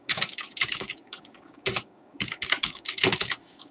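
Computer keyboard typing in short runs of keystrokes with brief pauses between them.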